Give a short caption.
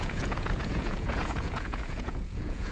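Wind buffeting the microphone of a mountain bike descending fast, over the steady rumble of knobbly tyres on a rocky dirt trail, with a constant run of small knocks and rattles from the bike over rocks and bumps.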